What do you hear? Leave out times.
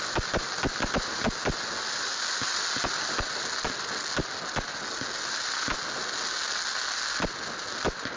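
Firework display: a rapid, irregular string of sharp bangs and pops from bursting fireworks, over a steady crackling hiss.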